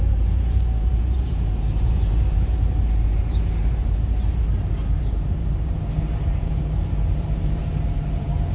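Car driving slowly along a street, heard from inside the cabin: a steady low engine and road rumble that thins a little past halfway.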